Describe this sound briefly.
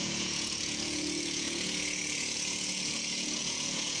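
Steady roadside background noise: a low engine-like hum under a constant hiss.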